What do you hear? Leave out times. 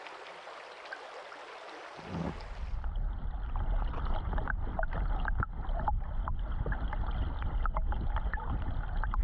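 Running water of a shallow river riffle.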